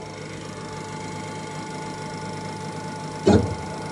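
Steady hum of the Ghost Gunner CNC mill's spindle spinning an edge finder, with one brief loud buzz about three and a half seconds in.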